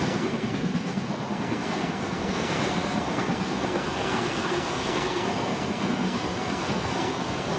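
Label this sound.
freight train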